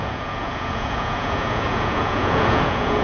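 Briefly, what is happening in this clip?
Steady mechanical rumble of running machinery, with a few short knocks over it.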